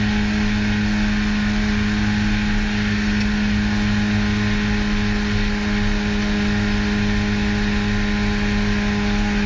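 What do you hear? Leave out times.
Race car engine at full throttle, heard from inside the cockpit, with road and wind noise.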